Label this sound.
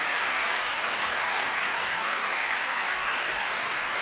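audience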